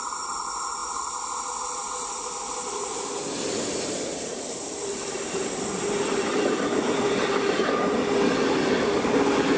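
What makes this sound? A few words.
passenger train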